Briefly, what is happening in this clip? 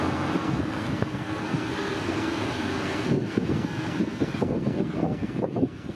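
Long freight train of covered hopper wagons rolling past, a steady rumble and rush of steel wheels on rail.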